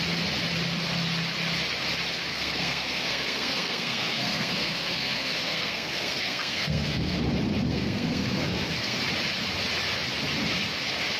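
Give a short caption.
Heavy downpour: a steady hiss of rain on the road and roof, with water streaming off the roof edge, and low rumbles underneath.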